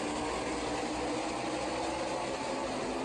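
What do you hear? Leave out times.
A field of NASCAR Xfinity Series stock cars running laps, their V8 engines blending into one loud, steady drone.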